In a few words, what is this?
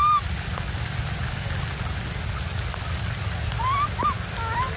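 monkey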